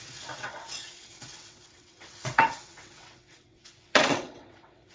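Kitchenware and cut fruit handled on a countertop: light clicks and scraping, with two sharp knocks about two and a half and four seconds in.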